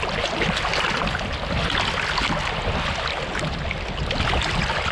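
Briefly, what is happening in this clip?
Small waves lapping and splashing at a reservoir shoreline, with wind buffeting the microphone.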